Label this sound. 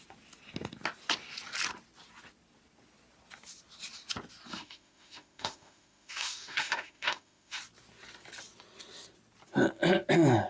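throat clearing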